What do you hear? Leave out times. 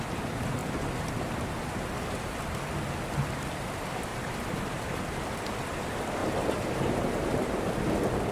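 Steady rain falling, with deep rolling thunder that swells up a few times.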